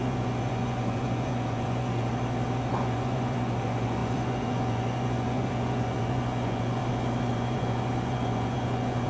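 1/3 horsepower Tecumseh hermetic fridge compressor running steadily, pumping around a closed hose loop: a smooth, even low hum with no knocking. It sounds perfectly healthy.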